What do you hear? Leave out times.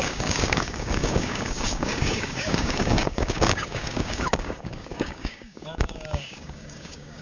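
Jumbled tumbling noise from inside an inflatable bubble soccer ball rolling down a hill: the plastic shell crumples, flaps and knocks against the ground over and over.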